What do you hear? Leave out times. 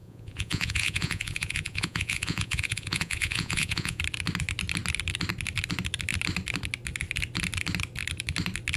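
Fast, continuous typing on a GEONWORKS F1-8X mechanical keyboard with lubed Durock Cherry Blossom linear switches (POM housings, Cherry MX Red stems), GMK doubleshot ABS keycaps, an aluminium leaf-spring plate and no foam.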